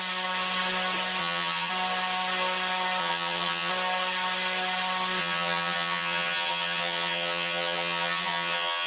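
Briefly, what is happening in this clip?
T-Motor U13 100 kV brushless motor spinning a 29-inch three-blade propeller at full throttle on 12S power, during a long endurance run. It makes a steady low hum with a dense, even whine of many pitches above it, holding the same speed throughout.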